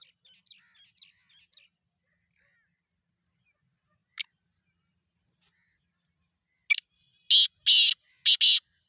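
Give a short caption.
Black francolin calling.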